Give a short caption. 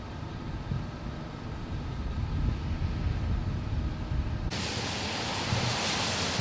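Low, uneven rumble of idling vehicles.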